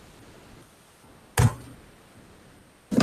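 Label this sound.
video call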